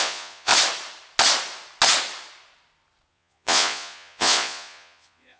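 Six handgun shots: four in quick succession about two-thirds of a second apart, a pause of more than a second, then two more. Each shot trails off in a long echo.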